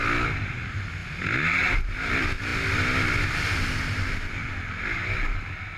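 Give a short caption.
Honda CRF450 single-cylinder four-stroke motocross engine being ridden hard, heard from an on-board camera: revs rise and fall through the gears.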